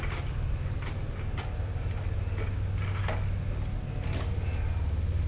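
Plastic LEGO bricks clicking and rattling irregularly as the assembled model is handled and turned, over a steady low hum.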